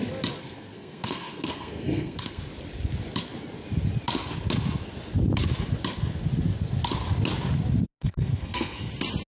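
Beach-racket paddles striking a small ball in a fast rally: sharp clacks at an uneven pace, roughly one or two a second. The sound drops out briefly about two-thirds of the way in.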